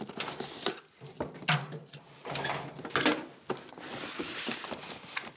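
Cardboard product box being slit open and unpacked: a string of small knocks and scrapes from the blade, tape and flaps, then a longer hissing scrape about three and a half seconds in as the lid or inner packaging slides open.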